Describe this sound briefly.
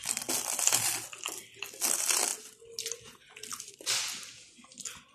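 Close chewing and crunching of crisp fried vegetable vadas (garelu).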